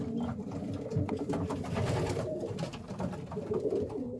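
Racing pigeons cooing in the loft, low wavering coos overlapping, with a few light clicks among them.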